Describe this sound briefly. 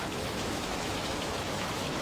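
Steady rain falling, an even hiss of many drops with no letup.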